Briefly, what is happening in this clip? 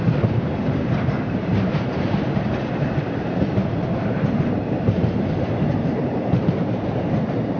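Container flat wagons of a long freight train rolling past, steel wheels running steadily over the rails as the train gets under way after waiting in a crossing loop.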